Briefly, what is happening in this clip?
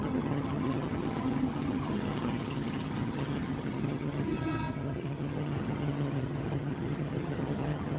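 Passenger train hauled by a diesel locomotive moving slowly along the station platform: a steady low engine drone with the rolling rumble of the coaches.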